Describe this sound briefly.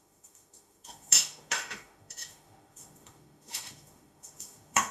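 Metal kitchen utensils and dishes clinking and knocking: a series of sharp, scattered clanks.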